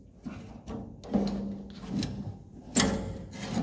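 Hand-turned planting-finger mechanism of a saltbush transplanter clunking and rubbing as the fingers carry a seedling around and down. Several irregular knocks, the loudest about three seconds in.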